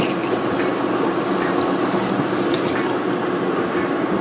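Red wine poured from a glass into a hot pot of seafood, the liquid splashing in and setting off a steady crackling hiss as it meets the hot pan, deglazing it.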